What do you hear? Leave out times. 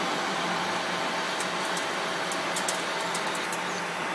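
Large engine lathe running while the tool faces a big metal disc: a steady machine running noise with a few faint ticks.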